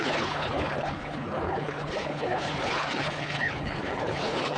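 Small waves washing up on a sandy lake shore, with wind on the microphone.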